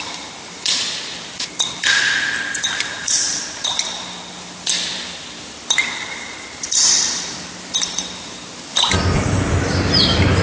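Sparse, irregular glassy pings and clinks, each fading quickly, a couple ringing on as a short high note. About three-quarters of the way in, a steady low hum swells up underneath.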